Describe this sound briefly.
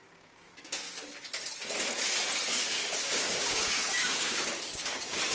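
A bulldozer demolishing a house: loud crashing and clattering of breaking walls and falling rubble, with many sharp knocks.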